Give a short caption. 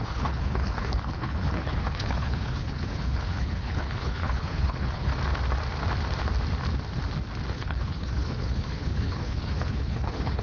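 Vehicle driving along an unpaved dirt road: a steady low rumble with a crackly hiss of tyres rolling on the loose gravel surface.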